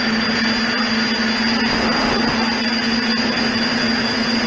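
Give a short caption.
Electric motors and propellers of an RC tricopter in flight, heard from its onboard camera: a loud, steady whine over a rush of air.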